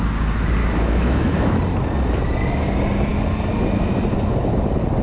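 Motorcycle engine running as the bike rides along a wet road, with steady road and wind noise.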